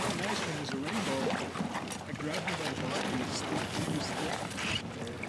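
Shallow lake water sloshing and splashing around a float tube and wading legs as a man steps into the tube, with indistinct talking over it.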